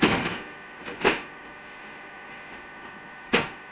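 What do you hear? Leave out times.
Sheet-metal side panel of a desktop PC case being fitted and shut.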